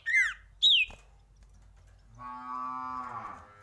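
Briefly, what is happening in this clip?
Common iora (cipoh) calling.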